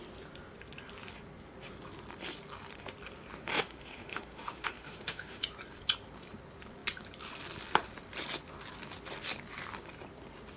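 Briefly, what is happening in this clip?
Close-miked eating of Mexican street corn on the cob: repeated crisp bites into the kernels, with chewing and wet mouth clicks at irregular intervals.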